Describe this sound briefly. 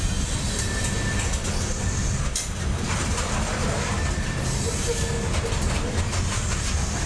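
Freight train of covered grain hopper cars rolling past: a steady rumble of steel wheels on the rails with scattered clacks, and a few brief, faint squealing tones.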